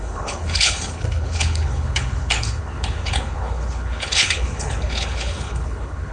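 Kittens playing: scattered light clicks and scratches of small claws and paws on a tiled floor and plastic plant pot, the sharpest click about half a second in, over a low steady rumble.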